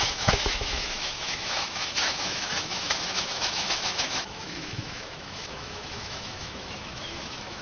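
Plastic-gloved hands squeezing and kneading mashed potato in a metal bowl: a quick, irregular run of soft squelching clicks that stops about four seconds in, followed by quieter handling of the potato as it is shaped.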